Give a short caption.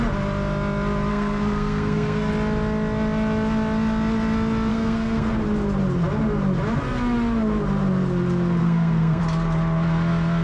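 Honda K24A four-cylinder engine of an EG6 Civic race car, heard from inside the cabin, running hard on track.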